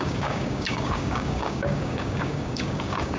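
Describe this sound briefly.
Close-up chewing and crunchy biting of food.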